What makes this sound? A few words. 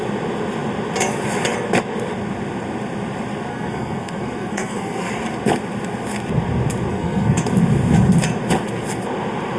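soap shoes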